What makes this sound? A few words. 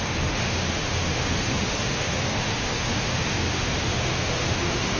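waterfall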